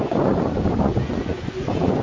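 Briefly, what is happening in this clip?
Wind buffeting the camera microphone in gusts, with ocean surf breaking behind.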